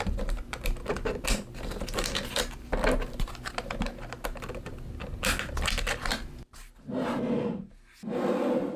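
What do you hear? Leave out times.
Small neodymium magnetic balls clicking and clacking as hands press and reshape a block of them, many quick irregular clicks.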